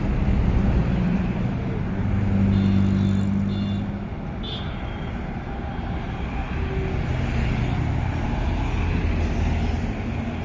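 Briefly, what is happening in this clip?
Highway traffic: heavy goods trucks and cars passing one after another, engines running and tyres on the road.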